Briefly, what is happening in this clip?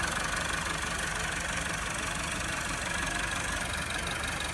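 Massey Ferguson 385 tractor's four-cylinder diesel engine idling, a steady low drone.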